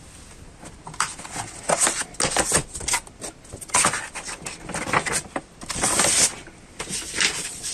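A paper record inner sleeve and a cardboard gatefold LP jacket being handled. There is a sharp click about a second in, then several spells of rustling and sliding paper as a record in its paper sleeve is pulled from the jacket.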